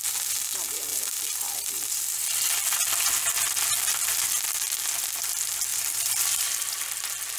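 Hot coconut oil sizzling and crackling in a frying pan as raw chicken breast strips are laid in one by one, the sizzle swelling a little about two and a half seconds in.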